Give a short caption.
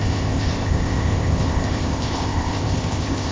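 Plaxton President double-decker bus heard from inside its lower deck: the diesel engine rumbles and the ZF automatic gearbox whines loudly.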